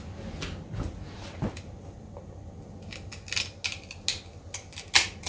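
Small sharp clicks and taps of a snapped hard drive being handled in the hands: a few faint knocks at first, then a quick run of clicks from about two and a half seconds in, the loudest near the end.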